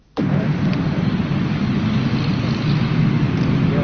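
A steady low rumble of background noise on an old field recording, picking up suddenly after a brief silent gap at the very start, with faint voices in it.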